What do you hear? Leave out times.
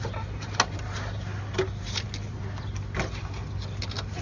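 Small clicks, knocks and rattles of hands fitting a plastic wiring connector and vapour hoses onto a Jeep's evap canister.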